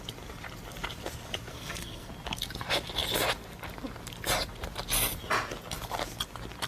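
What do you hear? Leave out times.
Close-miked eating of glazed cola chicken wings: biting and chewing, with wet smacks and clicks as the meat is sucked off the bone.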